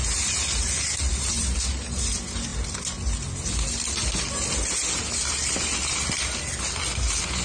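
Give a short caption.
Newspaper rustling and crinkling as a long folded strip is handled and gathered up, with many short crackles of paper throughout.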